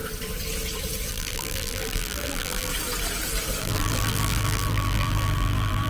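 Water running steadily from a tap. A steady low motor hum joins about three and a half seconds in and cuts off just before the end.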